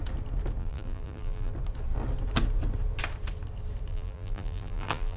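Aluminium MacBook laptop being handled: its lid is shut and it is moved on the desk, giving a series of light clicks and knocks. The sharpest click comes about halfway through and another shortly before the end.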